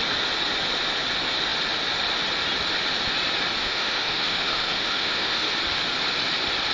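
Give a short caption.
Waterfall and river rapids rushing steadily, white water pouring over rock ledges.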